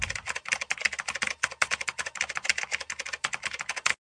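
Rapid computer-keyboard typing: a fast, uneven run of many keystrokes. The tail of a whoosh fades out just as the typing begins.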